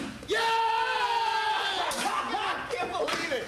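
A single sharp smack as a martial-arts kick lands on a target held by a partner, followed about half a second later by a man's long, held shout and then shorter exclamations.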